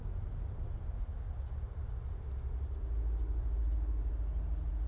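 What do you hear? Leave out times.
Steady low rumble of passing motor traffic.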